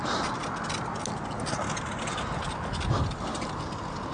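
Steady background noise of road traffic behind the shore, with one sharp click about a second in.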